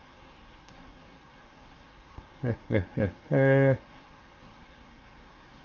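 A man's brief laugh: three short pulses of laughter, then a drawn-out 'I…', with quiet room tone before and after.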